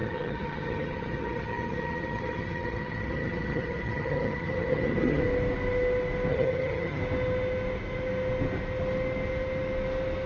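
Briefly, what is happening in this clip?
Inside a Class 319 electric multiple unit at speed: a whine from the DC traction motors and gearing climbs slowly in pitch as the train gathers speed, over a steady rumble of wheels on track.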